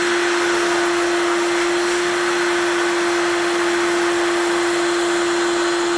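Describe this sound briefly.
Kärcher carpet-cleaning machines running, a rotary disc brush machine and a spray-extraction vacuum.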